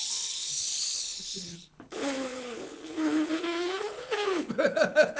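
A high, hissing buzz for about two seconds, cutting off abruptly, then a man laughing in long, drawn-out voiced cries.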